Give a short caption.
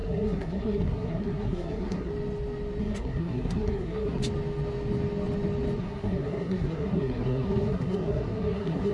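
Cabin noise inside a Finnair Airbus jet taxiing on the ground: a steady rumble under a constant whine from the engines at idle thrust.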